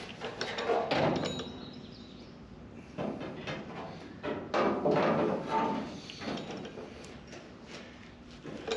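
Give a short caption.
Loose sheet-metal Firebird tail panel being worked into place against the body for a trial fit. Irregular metallic clunks and scraping.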